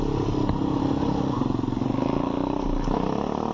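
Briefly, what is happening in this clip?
Pit bike's single-cylinder four-stroke engine revving up and easing off again and again as it is ridden hard over a dirt track, heard close from on board, with occasional knocks from the bike over bumps.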